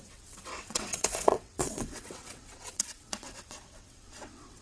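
Handling noise from a multimeter test probe and a thin insulated wire being picked up and fingered: a cluster of small clicks and rustles starting about a second in and dying away after about three seconds.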